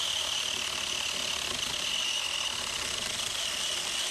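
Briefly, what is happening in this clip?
Taranzy mini cordless electric chainsaw cutting through a log, its motor holding a steady high whine over the rasp of the chain in the wood without bogging down under the load.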